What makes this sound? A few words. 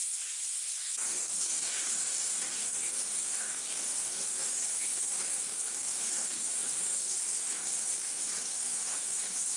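shower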